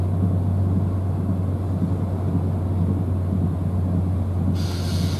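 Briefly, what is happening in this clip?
Steady low engine hum.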